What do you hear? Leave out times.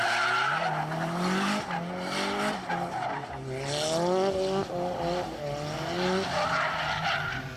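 Nissan S13 drift car sliding sideways: the engine revs rise and fall again and again with the throttle while the tyres squeal and hiss as they spin.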